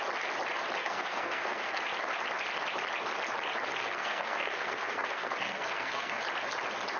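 An audience applauding steadily after a speech, the dense clapping of many hands.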